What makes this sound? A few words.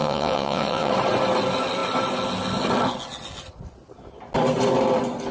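cordless drill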